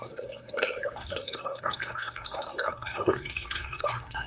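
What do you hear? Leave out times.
Water pouring from a small spillway waterfall into a koi pond, splashing and trickling continuously.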